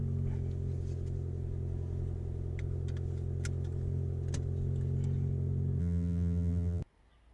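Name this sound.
car engine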